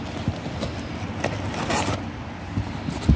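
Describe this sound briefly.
Handling noise from a zippered fabric tool case and a small cardboard box: rustling, scraping and light knocks.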